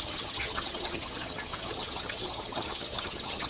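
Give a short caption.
Fish frying in a pot of oil, sizzling and crackling, beside a wok of coconut milk simmering.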